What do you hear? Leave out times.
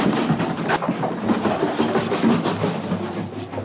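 Crowd hubbub: many people talking at once, mixed with footsteps and scattered knocks and clatter.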